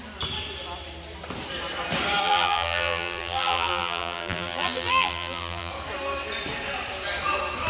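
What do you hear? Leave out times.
A basketball bouncing and being dribbled on an indoor gym floor in repeated sharp knocks, with players and spectators calling out in the echoing hall.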